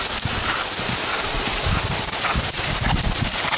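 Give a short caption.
Horse cantering on grass.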